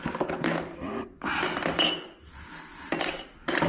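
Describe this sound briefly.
Small metal tap fittings clinking and clattering as they are put into a cardboard box, several knocks in a row with a few short bright metallic rings.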